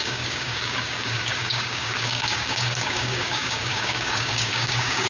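Chicken mince balls shallow-frying in hot oil: a faint, steady sizzle with scattered small crackles and pops, over a low steady hum. The sound cuts out for about half a second near the end.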